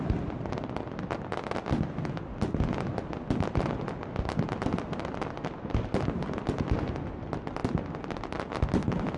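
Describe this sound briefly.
Fireworks display: a dense, continuous barrage of bangs and crackles that starts suddenly and keeps up without a break.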